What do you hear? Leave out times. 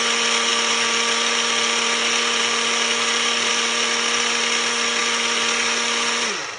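Ninja Fit personal blender's motor blending carrot, celery and apple with juice in two runs.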